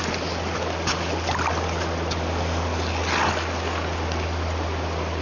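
Small rocky stream running steadily, with a few short splashes and knocks near the water's edge, the loudest a little past halfway through.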